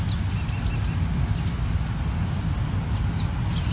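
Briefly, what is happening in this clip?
Small birds chirping, many short high calls scattered throughout, over a steady low background rumble.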